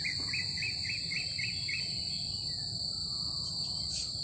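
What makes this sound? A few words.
insects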